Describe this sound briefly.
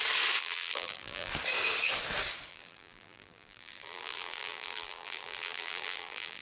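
Dried pea seeds poured from a small plastic container into a plastic pitcher, rattling in several short pours, with quieter scooping and shuffling between them.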